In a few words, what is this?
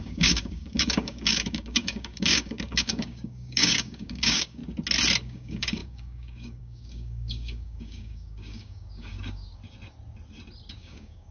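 ratchet wrench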